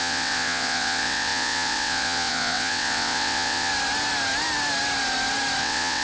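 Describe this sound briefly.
GEPRC cinewhoop FPV drone's brushless motors and ducted propellers whining in flight, picked up loud and close by the camera mounted on the drone. The pitch wavers up and down together as the throttle changes.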